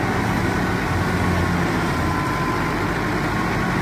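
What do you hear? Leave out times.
Tractor engine running steadily under load, driving a wheat thresher as it is fed with straw.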